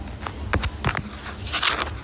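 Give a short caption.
Fingers tapping and swiping on a tablet's glass screen, picked up by the tablet's own microphone: irregular sharp taps and short scratchy rubs.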